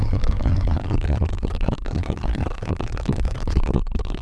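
Chevrolet D-20 pickup's diesel engine droning under way, heard from inside the cab together with the hiss of tyres on a wet road. The low drone drops lower about a second in.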